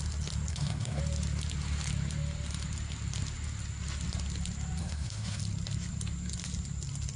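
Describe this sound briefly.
Hoe chopping and scraping into dry dirt and fallen leaves: irregular sharp knocks and scrapes.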